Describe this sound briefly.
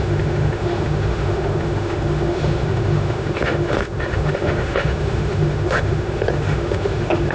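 Diaphragm booster pump of a Vertex Puratek Deluxe reverse-osmosis/DI water filter running with a steady hum.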